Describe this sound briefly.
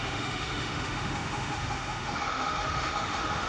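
Ford Power Stroke 6.4-litre V8 turbo diesel idling steadily.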